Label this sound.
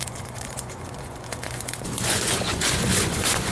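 footsteps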